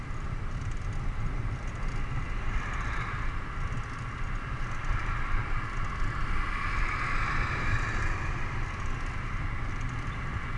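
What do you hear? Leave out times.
Bicycle riding noise: wind rumbling on the microphone of a camera on the moving bike.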